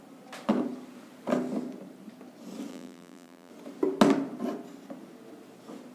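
A few brief scrapes and knocks as a marker is drawn along a ruler held against a whiteboard, the ruler shifting on the board between strokes, the loudest cluster about four seconds in.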